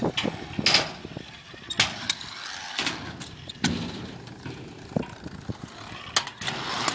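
Kick scooter wheels rolling on skatepark ramps, with several sharp knocks on the ramp surfaces.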